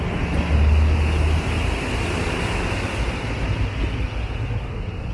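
Outdoor street noise: a steady low rumble, loudest about half a second in and easing off toward the end.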